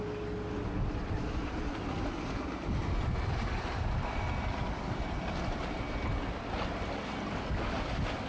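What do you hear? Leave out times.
Wind buffeting the microphone over the steady hum of a motorboat running out on the water, with waves washing against the rocks.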